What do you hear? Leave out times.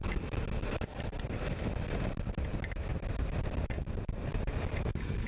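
Wind rushing and buffeting over the microphone of a Suzuki V-Strom motorcycle ridden at speed on a wet road, mixed with the bike's running noise. It is a loud, steady rush, heaviest in the low end, with constant flutter.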